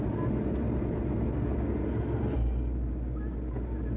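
Hydraulic excavator's diesel engine running under load while the boom and bucket move a load of turf and soil. The low drone grows stronger about two and a half seconds in.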